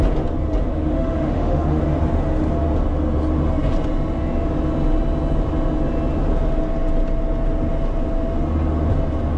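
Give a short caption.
Bobcat E50 mini excavator's diesel engine running steadily while the machine works, with a higher steady whine over it for much of the time and a few light clicks.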